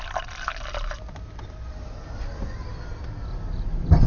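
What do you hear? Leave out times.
Liquid poured into an enamel mug.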